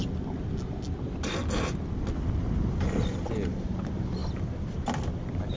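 Spinning reel cranked under the load of a hooked fish, its gears working with a few sharp clicks about one and a half seconds in and again near the end. A steady low rumble of wind on the microphone runs underneath.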